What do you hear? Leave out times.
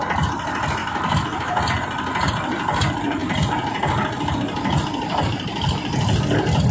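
Diesel engines running steadily: a Powertrac Euro 50 tractor close by and a JCB 3DX backhoe loader just behind it.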